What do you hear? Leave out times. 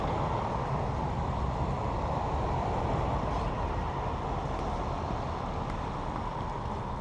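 Street traffic going by.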